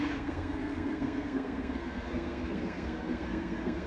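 Interior noise of an older passenger train carriage on the move: a steady low rumble of the running gear with a faint steady hum.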